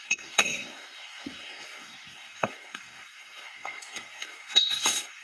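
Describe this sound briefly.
Small hammer tapping cardboard gasket material against the edge of a metal part to cut the gasket to shape. About six sharp, uneven metallic clinks with short ringing.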